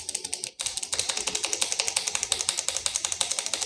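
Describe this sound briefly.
Small paper sachet of ground turmeric shaken quickly over a stone mortar to sprinkle the powder in, its paper crinkling in rapid even ticks. Four runs of shaking with short breaks.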